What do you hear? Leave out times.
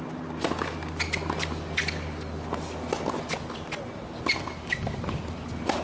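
Tennis rally on a hard court.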